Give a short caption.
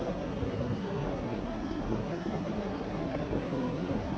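Water rushing down a dam spillway: a steady, unbroken rushing noise.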